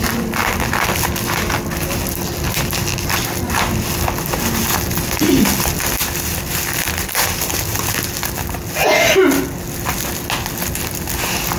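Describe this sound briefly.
Plastic bubble wrap crinkling and crackling as it is handled and pulled off a boxed UPS battery, with many small irregular crackles.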